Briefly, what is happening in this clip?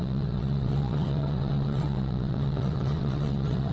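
Graphite pencil sketching lightly on paper: irregular soft scratching strokes, over a steady low electrical hum.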